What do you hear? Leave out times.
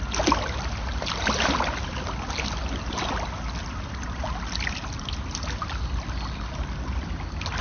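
Shallow river water running over a gravel bed.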